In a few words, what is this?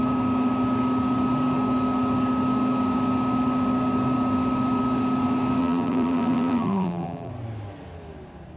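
flow bench motor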